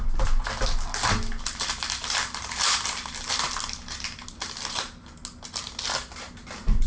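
Packaging of an Upper Deck Black Diamond hockey card box being opened: a string of short crinkles and tearing rustles as the card pack's wrapper is pulled open, with a sharper rip about two and a half seconds in and a few soft knocks of the box being handled.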